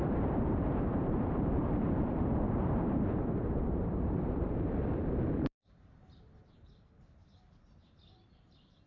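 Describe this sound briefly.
Loud, steady rush of wind buffeting the microphone, with road noise, while travelling along a paved road at speed.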